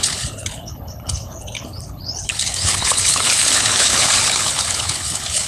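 Leaves and undergrowth rustling and crackling as a person shifts and gets up among them. The rustling is sparse at first and grows dense and steady from about halfway through.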